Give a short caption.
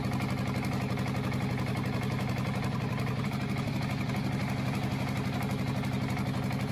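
A tractor engine idling steadily with an even, unchanging hum.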